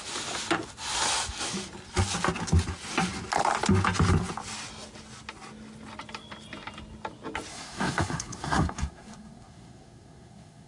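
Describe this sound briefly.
Plastic five-gallon buckets being moved and pressed up under a truck's oil pan during an oil drain.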